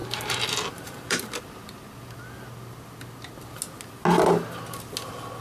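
Handling noises of slip-joint pliers and the plastic three-way bullet-connector insulator: a rustle, a sharp click, then a short, loud clatter about three and a half seconds in as the steel pliers are set down on the wooden bench.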